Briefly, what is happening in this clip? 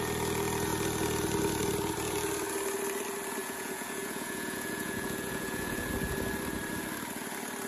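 Erbauer ERS1100 reciprocating saw running steadily under load as its wood blade cuts through an old, tough timber railway sleeper.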